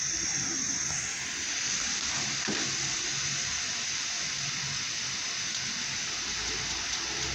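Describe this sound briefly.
Liquid nitrogen poured from a flask into a tray around a plastic miniature, hissing and bubbling as it boils on contact.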